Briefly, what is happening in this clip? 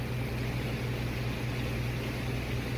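Sand dredger pump's engine running steadily with a deep hum, under a constant rush of water and sand slurry gushing from the pump hose.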